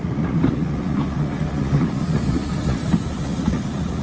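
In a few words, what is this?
steam train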